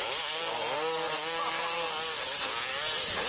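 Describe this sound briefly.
Suzuki RM two-stroke dirt bike engines revving hard and high, rising and falling in pitch as the throttle is worked. The sound swells several times as a bike passes close.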